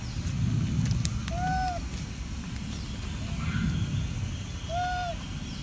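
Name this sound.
animal call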